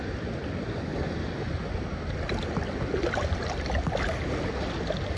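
Wind buffeting the microphone over small lake waves lapping around the wading angler, a steady rush, with a few short ticks and splashes about two and a half to three and a half seconds in as the bass is lifted from the water.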